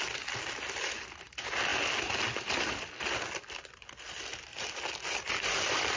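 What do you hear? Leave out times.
Tissue paper crinkling and rustling in uneven bursts as a wrapped item is unwrapped by hand.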